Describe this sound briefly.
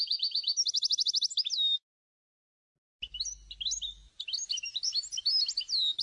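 European goldfinch singing.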